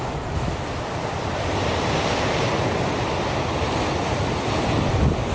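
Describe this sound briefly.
Wind buffeting the microphone over the steady wash of sea and surf.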